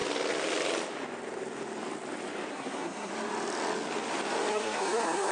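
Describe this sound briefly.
A steady stream of motorcycles riding past one after another at parade pace, including a large touring bike, cruisers and sport bikes. Their engine notes overlap and rise and fall as each machine goes by.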